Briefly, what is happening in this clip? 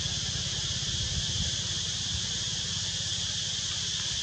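Steady chorus of insects, a constant high-pitched buzzing hiss, over a low rumble.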